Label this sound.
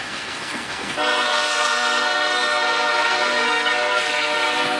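train horn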